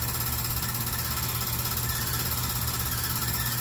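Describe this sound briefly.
8mm film projector running: a steady, rapid mechanical clatter from the film transport over a constant hum.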